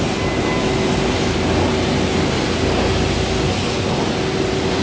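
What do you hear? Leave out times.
Crabtree tinplate printing machine running: a loud, steady mechanical din of rollers and sheet feed.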